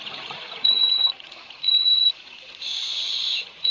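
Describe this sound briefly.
Scuba diver breathing through a regulator underwater.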